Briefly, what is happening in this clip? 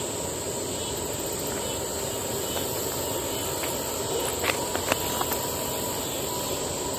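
Steady chorus of insects in the trees, an even high-pitched buzz.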